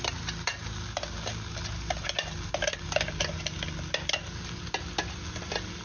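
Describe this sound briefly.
Lamb pieces sizzling in a frying pan while a spoon scrapes and knocks thick ground paste out of a steel mixer-grinder jar, giving many sharp clicks over the steady sizzle.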